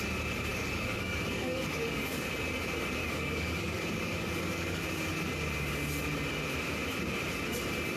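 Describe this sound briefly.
MAZ 216.066 articulated city bus driving, heard from inside the passenger cabin.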